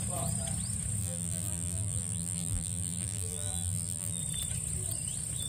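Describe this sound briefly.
Steady high-pitched insect chirring throughout.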